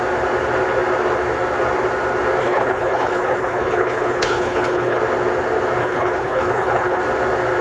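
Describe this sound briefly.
EMCO Maier Maximat V13 13" x 40" geared-head lathe running under power with its 3-horsepower motor: a steady hum with a constant whine from the headstock gearing. A few faint clicks come through now and then.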